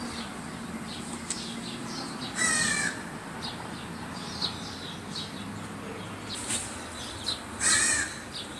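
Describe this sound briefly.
Birds calling: four louder, short calls spread through the stretch, over many faint high chirps.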